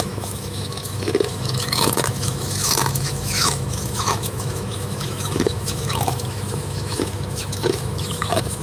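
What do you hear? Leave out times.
Chunks of freezer frost ice being bitten and chewed, crunching.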